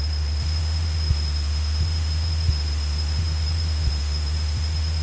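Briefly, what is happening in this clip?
Single-engine Cessna in cruise, heard as a faint, steady low engine drone through the cockpit intercom feed. Light irregular clicks and a thin steady high-pitched tone sit over it.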